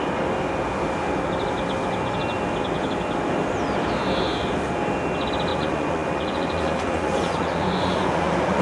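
Standing DB Class 425 electric multiple unit humming steadily, with a high steady whine from its converters and ventilation while at rest. Birds chirp and give rapid trills several times over it, and there is a short click near the end.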